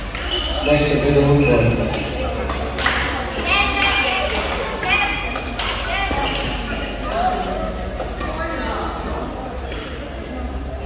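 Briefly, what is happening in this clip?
People talking and calling out in a large indoor sports hall, with scattered sharp knocks and clicks and a steady hum from the hall.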